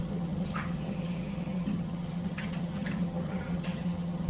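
Steady electrical hum and buzz, with a few faint, brief rustles of Bible pages being turned.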